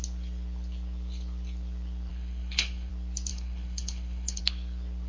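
A handful of sharp, scattered computer mouse clicks, the clearest about two and a half seconds in, over a steady low electrical hum.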